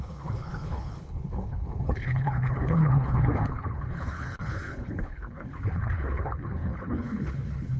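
Scuba regulator breathing heard underwater: three short hissing inhalations, each followed by a low, bubbling, gurgling exhalation.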